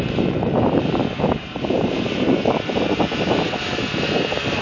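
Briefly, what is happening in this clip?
Remote-control model airplane flying overhead, its motor and propeller making a high steady whine, with loud gusts of wind buffeting the microphone.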